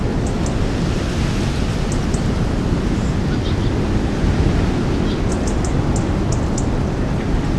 Visitor Centre, Cliff Ln, Bempton, Bridlington, UK - bird feeders at bempton ...
bird feeders soundscape at rspb bempton ... xlr sass to zoom h5 ... unattended ... time edited recording ... bird calls ... tree sparrow ... blackbird ... great tit ... blue tit ... goldfinch ... herring gull ... windy ...